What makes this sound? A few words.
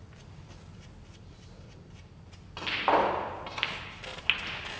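snooker balls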